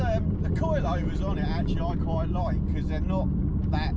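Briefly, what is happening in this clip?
Turbocharged five-cylinder Ford Focus ST engine heard from inside the cabin, accelerating hard through the gears.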